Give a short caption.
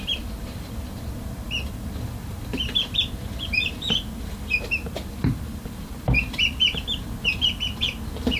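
Young chickens peeping and chirping in quick runs of short high calls, with a few brief pauses. A few dull knocks sound in between.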